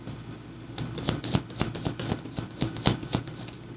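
A tarot deck being shuffled by hand: soft, quick clicking and riffling of cards that starts about a second in and keeps going.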